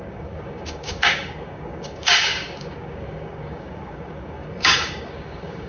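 Chef's knife chopping cauliflower and broccoli florets, the blade knocking sharply on a stone cutting board four times at uneven intervals.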